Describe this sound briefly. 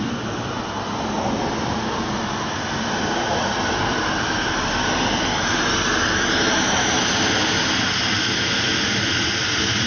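Mill steam engine (3-inch bore, 4-inch stroke, with a flyball governor) running steadily on steam.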